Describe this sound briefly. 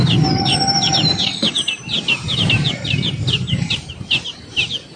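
Nestling birds begging.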